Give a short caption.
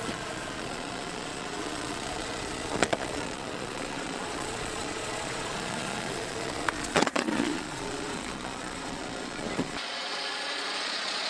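Volkswagen Jetta's engine running at low speed as its front tyre rolls onto and over a hard plastic Bass Mafia Coffin tackle box.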